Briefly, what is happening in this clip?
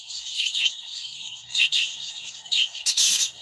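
Caged budgerigars chattering and warbling without a break, with many short sharp chirps and a few louder, harsher squawks along the way.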